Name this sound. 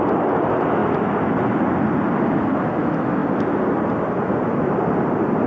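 jet airliner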